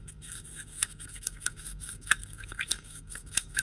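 Paintbrush stirring a pigment sludge wash in a small glass jar: irregular light clicks and scrapes, several a second, as the brush knocks and drags against the glass.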